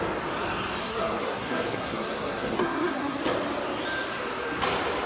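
1:10 scale Tamiya TT01E electric RC trucks running: a steady whir of small electric motors, gears and tyres, with rising motor whines around three and a half seconds in. Several sharp knocks cut through, the loudest about four and a half seconds in.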